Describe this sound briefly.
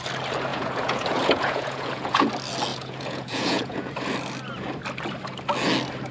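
Water splashing and lapping against the hull of a small plywood sailing skiff, with wind on the microphone and scattered knocks and clicks from gear aboard.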